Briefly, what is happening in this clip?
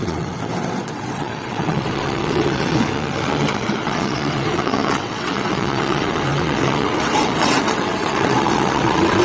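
Isuzu Elf HD dump truck's diesel engine running as the fully loaded truck drives slowly closer over rough dirt.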